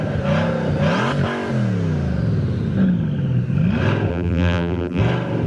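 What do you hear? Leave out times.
Bugatti Chiron's quad-turbocharged 8.0-litre W16 engine revved repeatedly while stationary, its pitch climbing and falling back with each of about six or seven throttle blips. A high whistle slides down between some of the blips.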